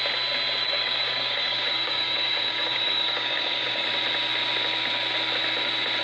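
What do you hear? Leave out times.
A metal lathe runs while a die grinder (Dremel-style rotary tool) strapped to its tool post bores a 1/8-inch bit into a spinning rubber stopper at medium speed.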